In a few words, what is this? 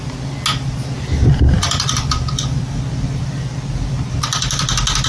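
e-cigarette battery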